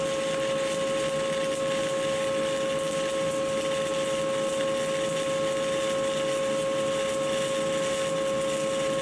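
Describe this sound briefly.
Stick-welding arc from a 2.5 mm Esab OK 48.00 (E7018 low-hydrogen) electrode burning steadily while running an open root pass. It makes a continuous hiss with a constant hum, unbroken throughout.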